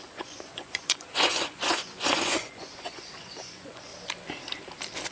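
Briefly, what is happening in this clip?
A person eating soupy spicy hot pot with rice at close range: chewing.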